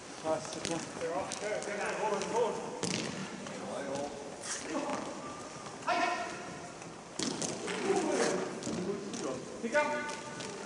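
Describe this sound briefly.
Broomball players calling and shouting to each other across the ice.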